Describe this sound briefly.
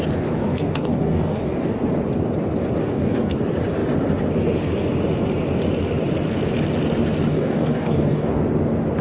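Wind buffeting the microphone on an open boat, a steady rushing noise.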